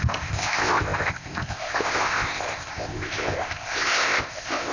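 Wind buffeting the microphone with a low rumble, over small waves lapping at the shoreline in soft surges about once a second.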